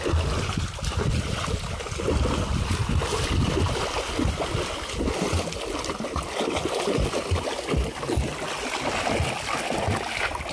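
Water splashing and sloshing as swimmers kick and thrash in a small concrete tank, with irregular dull thumps throughout.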